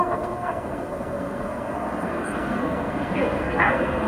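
A sports car's engine running at speed as the car comes down the circuit straight, growing steadily louder as it approaches. Voices are heard near the start and again near the end.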